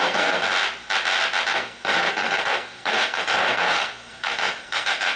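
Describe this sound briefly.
Spark-gap transmitter picked up on an AM radio tuned to static.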